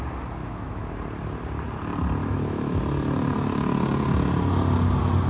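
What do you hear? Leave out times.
Heavy diesel engine running steadily with a low rumble.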